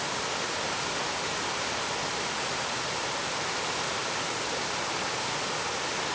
南山溪, 仁愛鄉南豐村, Nantou County - Streams and waterfalls
Waterfalls facing far away
Zoom H2n MS+XY +Sptial Audio
Nantou County, Taiwan, 13 December 2016